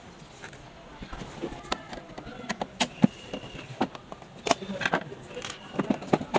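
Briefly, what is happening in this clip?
Scattered light clicks and knocks from hands handling the plastic casings, wiring and supply cord of opened multipoint electric water heaters.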